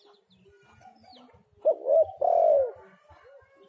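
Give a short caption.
Spotted dove (tekukur) cooing.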